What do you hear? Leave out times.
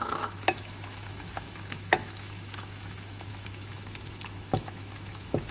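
Fried eggs tipped from a bowl into sambal paste frying in a nonstick pan.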